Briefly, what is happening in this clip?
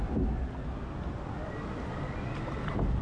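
Water rushing along a log flume trough around the floating log boat, with wind buffeting the microphone in a steady low rumble.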